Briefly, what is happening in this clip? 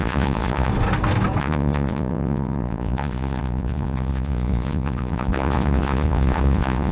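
Subaru Impreza rally car's turbocharged flat-four engine pulling hard, its note rising and dropping back again and again through gear changes, heard from inside the cabin. Gravel and stones crackle and clatter continuously against the underbody and wheel arches.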